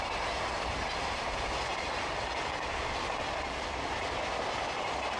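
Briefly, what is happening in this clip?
JR Freight EH500 electric locomotive and its container wagons rolling past, wheels clattering on the rails.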